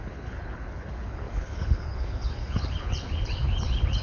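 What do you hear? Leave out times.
Footsteps on a dirt woodland path.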